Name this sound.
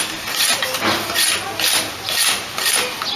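knife on bamboo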